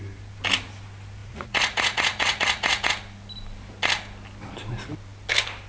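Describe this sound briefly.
Camera shutters clicking while a group photo is taken.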